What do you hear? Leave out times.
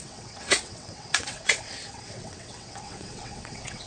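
A steady high insect drone runs throughout. Sharp knocks and clicks sound at irregular intervals over it.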